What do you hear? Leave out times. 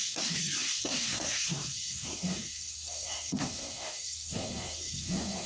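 Chana dal frying in hot oil in a pan, sizzling, while a spoon stirs and scrapes it against the pan in quick strokes.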